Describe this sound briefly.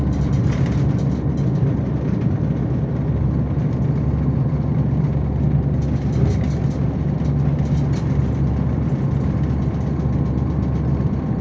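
Steady low drone of a Neoplan Starliner coach's MAN D2066 LOH07 turbo-diesel engine and running gear, heard from inside the cabin, with faint rattles of loose interior parts now and then.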